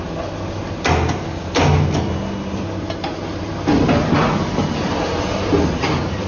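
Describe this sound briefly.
Die-casting machine working: a steady low hum with sharp metallic clunks.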